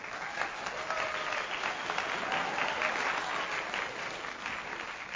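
Crowd applause, many hands clapping in a dense, steady patter that fades near the end.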